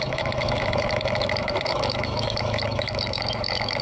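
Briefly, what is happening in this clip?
Honda ATV engine running under way on a rough trail, its pitch stepping up and down now and then with the throttle, with frequent small knocks and rattles from the ride.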